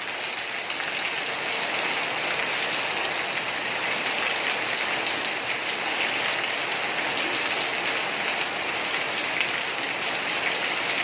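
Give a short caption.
Steady rain falling, an even, unbroken hiss of many drops.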